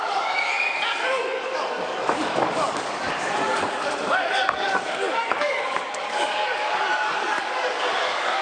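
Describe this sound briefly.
Many voices shouting and calling out around a Muay Thai ring during a bout, with a few sharp thuds of blows landing.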